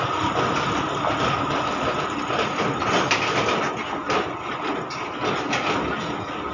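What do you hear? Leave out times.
Hino Ranger diesel truck engine running, with a steady whine and repeated clanks and rattles from the truck and trailer bodywork.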